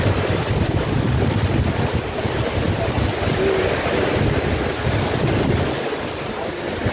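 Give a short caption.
Wind buffeting the microphone over the steady wash of sea surf.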